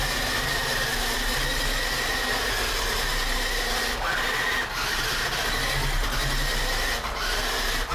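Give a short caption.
The electric drive motor and gearbox of a 1983 Radio Shack off-road RC buggy, running in low gear on a 2-cell LiPo: a steady high-pitched mechanical whine.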